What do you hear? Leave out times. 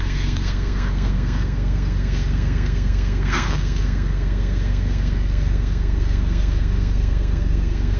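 Steady low rumble of a moving road vehicle heard from inside the cabin: engine and road noise.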